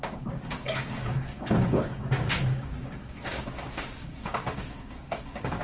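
Hockey card boxes, packs and cards being handled on a glass counter: wrappers crinkling, cardboard sliding and cards shuffled, with scattered taps and a thump about two seconds in.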